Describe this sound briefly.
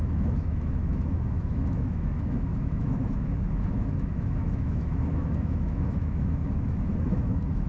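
Steady low rumble of a Puyuma tilting electric multiple-unit train running along the line, with a constant low hum under it, heard on board.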